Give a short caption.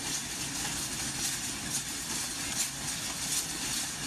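Moving diesel locomotive: a steady engine hum over the rumble of wheels rolling on the rails, with irregular clicks, thickest through the first two-thirds.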